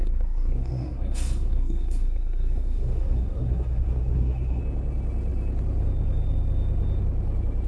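Interior of a Heuliez GX 127L city bus under way: a steady, loud, low rumble of engine and road noise, with a short hiss about one and a half seconds in.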